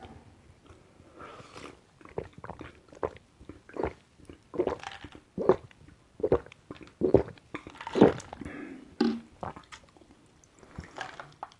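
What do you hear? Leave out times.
A plastic bottle of balloon flower (doraji) tea is cracked open and the tea poured over ice in a glass, with ice crackling.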